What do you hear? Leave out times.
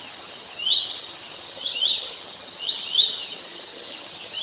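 Birds calling.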